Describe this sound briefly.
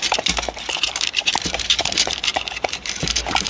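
Two dogs eating dry chicken-liver kibble from wooden bowls close to a microphone: a continuous dense run of crunching and chewing, with kibble rattling against the wood as they nose through it.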